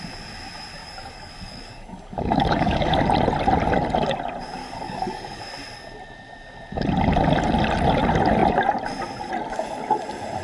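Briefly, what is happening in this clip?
Scuba regulator breathing underwater.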